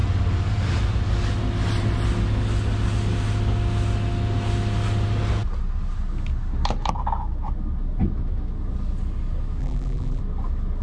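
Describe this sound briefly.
Boat engine running steadily under way, a deep hum with wind and water hiss, heard from inside the cabin.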